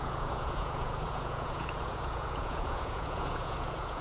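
Steady rush of a shallow river running over rocks, with wind rumbling on the microphone.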